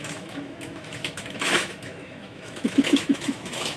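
A plastic snack packet crinkling and crackling as it is pulled and twisted to tear it open, with a quick run of about five short low pulses about two and a half seconds in.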